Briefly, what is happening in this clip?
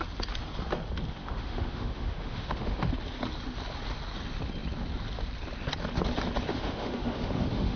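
Mountain bike, a Giant Trance 29, rolling over a trail covered in dry fallen leaves: the tyres run through the leaves with frequent clicks and rattles, mixed with wind noise on the microphone.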